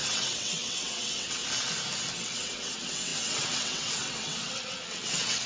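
Steady grinding noise of an angle grinder working on a steel frame, with no pauses.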